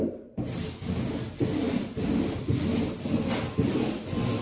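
Mini gloss roller rolling paint back and forth over a door panel: a rhythmic rubbing swish at about two strokes a second.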